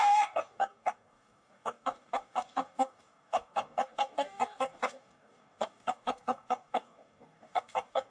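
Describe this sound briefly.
Animal calls in three separate stretches.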